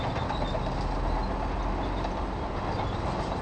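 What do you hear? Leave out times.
Shantui DH crawler bulldozer's diesel engine running steadily under load as it pushes sandy soil with its blade, with the clatter of its steel tracks.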